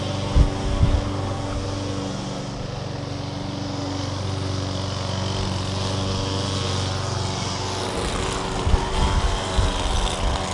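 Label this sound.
lawn mower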